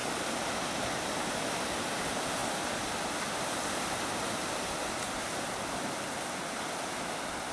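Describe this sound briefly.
Ocean surf breaking and washing over shoreline rocks.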